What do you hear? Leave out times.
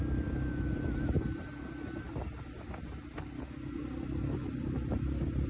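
Quad bike engines running as the ATVs drive along a dirt track.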